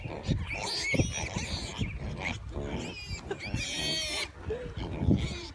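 A group of piglets grunting and squealing, with short high-pitched squeals about a second in, around three seconds and again around four seconds.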